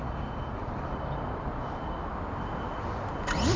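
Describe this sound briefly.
Steady low outdoor rumble.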